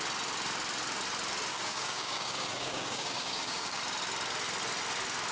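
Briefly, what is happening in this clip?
Small petrol engine of a Bars Sledopyt tracked motor-towing unit running steadily under load as it pulls a sled loaded with firewood through loose snow, without the track slipping.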